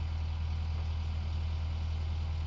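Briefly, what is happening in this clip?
Takeuchi TL10V2 compact track loader's diesel engine idling steadily with a low, even hum.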